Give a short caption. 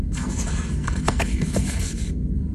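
A folded paper card being handled, rustling several times, over a steady low room hum.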